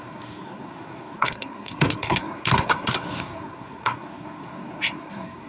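Keystrokes on a computer keyboard: about ten irregular, separate key taps that begin about a second in.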